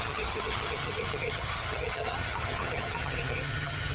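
Bus engine running with a steady low rumble under a brief call of 'ticket' and the chatter of passengers.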